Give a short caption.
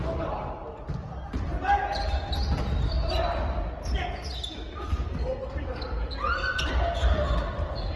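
Volleyball players calling out to each other in a large gymnasium, over the repeated thuds of a volleyball being struck by hands and arms and bouncing on the wooden floor.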